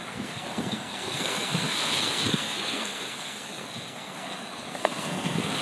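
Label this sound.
sea waves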